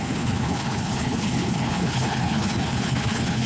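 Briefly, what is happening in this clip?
New Holland TC5070 combine harvester running steadily while cutting and threshing barley: a continuous engine hum under working load with machinery noise, getting a little louder as it draws near.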